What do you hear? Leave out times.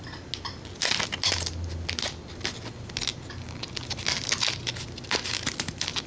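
Clear plastic blister pack being cut and torn open by hand: irregular crinkling and crackling of stiff plastic with scattered sharp snaps.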